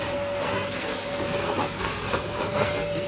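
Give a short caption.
Vacuum cleaner running steadily, a constant whine over its rushing air noise, with a few light knocks.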